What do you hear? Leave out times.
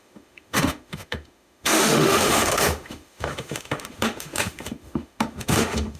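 A small knife cutting the packing tape on a cardboard box: scratchy scraping strokes and taps.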